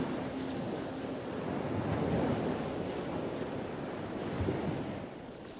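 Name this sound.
waves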